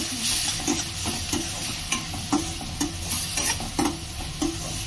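Chopped onions and green chillies sizzling in hot mustard oil in a steel kadhai, stirred with a steel ladle whose strokes scrape the pan about twice a second. The onions are being sautéed to cook out their rawness.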